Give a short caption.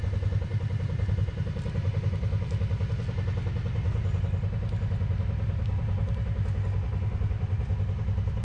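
Kawasaki Teryx side-by-side's V-twin engine idling steadily.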